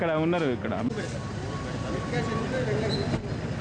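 Street sound outdoors: a man's voice briefly in the first second, over the steady noise of road traffic. A short click comes about three and a half seconds in.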